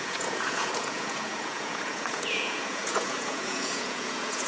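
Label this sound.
ambience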